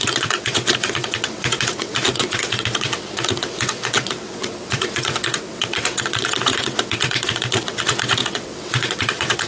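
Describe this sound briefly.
Typing on a HyperX Alloy Origins 60 keyboard with HyperX Red linear switches and PBT keycaps.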